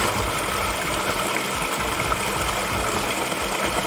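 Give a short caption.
A small waterfall spilling over a rock ledge into a shallow creek pool: a steady rush and splash of falling water.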